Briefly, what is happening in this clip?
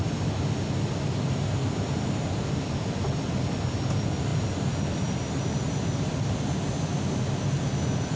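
Steady jet noise of an Airbus airliner heard inside the cabin on approach, a low rumble of engines and airflow with a faint high whine above it.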